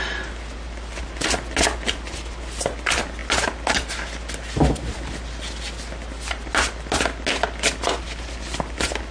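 A deck of tarot cards being shuffled by hand: an irregular run of sharp card clicks and slaps for most of the stretch.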